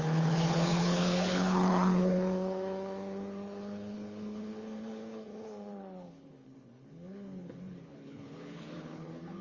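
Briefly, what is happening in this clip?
Rally car engine at high revs.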